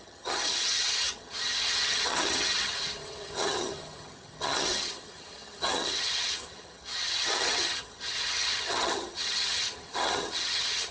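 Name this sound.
model locomotive sound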